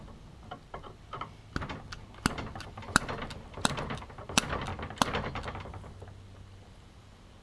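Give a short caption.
Metal parts of a hot tapping machine clinking and knocking as they are handled and fitted during packing work: scattered taps.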